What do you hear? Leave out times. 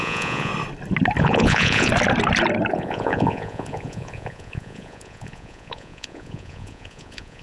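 Scuba diver breathing through a regulator underwater, several breaths in a row. Each breath is a short hissing inhale through the regulator and a longer gurgling rush of exhaled bubbles.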